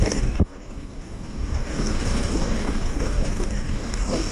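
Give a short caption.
Mountain bike riding fast down a dirt forest trail: wind rushing over the microphone, tyres rolling over dirt and dry leaves, and the bike rattling over bumps.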